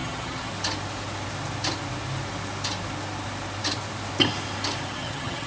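Clock ticking faintly and evenly, about once a second, with one sharper click about four and a half seconds in, over a faint steady low hum.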